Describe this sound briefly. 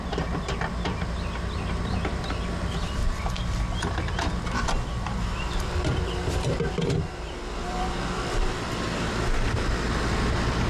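Sharp clicks and clacks of an outdoor air-conditioner disconnect box being worked by hand, the cover snapping shut, over a steady low hum.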